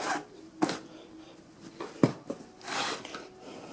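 Cloth shirts being handled and shifted: several short rustles with a few soft knocks in between.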